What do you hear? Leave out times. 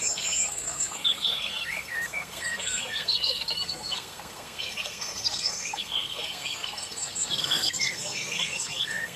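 Songbirds chirping and trilling, many overlapping calls with quick falling whistles, over a faint steady background hiss.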